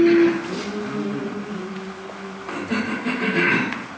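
Male voices singing a cappella, holding a sustained note that is loudest at the start, then a new vocal phrase near the end.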